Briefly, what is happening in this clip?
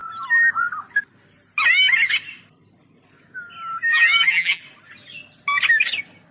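Black-naped oriole calling.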